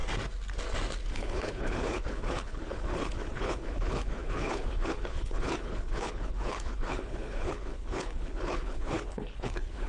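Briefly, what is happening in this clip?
Block of shaved ice dusted with matcha powder being bitten and chewed.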